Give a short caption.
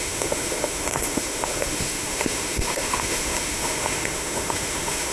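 Footsteps on a dirt and leaf-litter forest trail: irregular crunches and taps.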